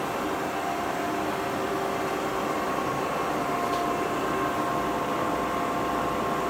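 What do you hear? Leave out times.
1970 Webster & Bennett 48-inch vertical turret lathe running, its table turning, with a steady mechanical hum and several gear whines that shift in pitch now and then.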